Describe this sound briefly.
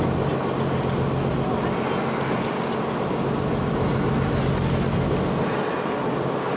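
Boat engine running with a steady low hum, mixed with water and wind noise.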